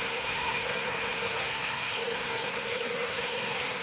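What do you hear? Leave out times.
Small engine of a two-wheel walking tractor running steadily under load, driving a CAEB mini round baler that draws up hay and winds it into a roll.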